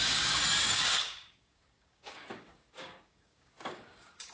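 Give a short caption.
Cordless drill backing screws out of sheet-metal stove pipe: three short runs, the motor pitch rising as it spins up. Light clicks and knocks between the runs.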